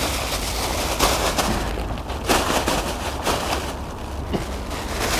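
Plastic bag rustling and crinkling with irregular crackles as fish are handled and pulled out of it, over a steady low rumble.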